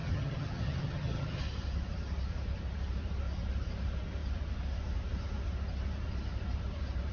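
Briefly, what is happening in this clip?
Steady low rumble of a vehicle inspection suspension tester shaking the front right wheel of a Ford E150 van, heard from inside the van.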